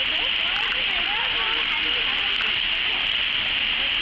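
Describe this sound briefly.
Steady rushing hiss of a small fountain jet spraying into a pool, unchanging throughout, with indistinct voices of onlookers underneath.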